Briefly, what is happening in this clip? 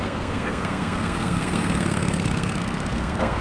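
Steady city street traffic noise with a low rumble.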